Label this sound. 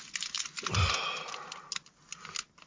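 plastic wrapper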